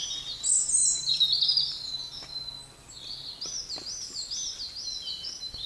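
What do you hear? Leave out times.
Songbirds singing in woodland: overlapping warbling trills and chirps, with a few faint knocks and rustles mixed in.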